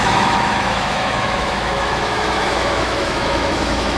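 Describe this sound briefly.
Thunder from a nearby storm.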